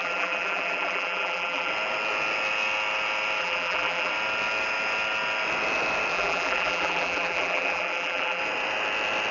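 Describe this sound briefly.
Small engine of a motorised hang glider running steadily in flight: a constant, high-pitched buzzing drone, mixed with air rushing past.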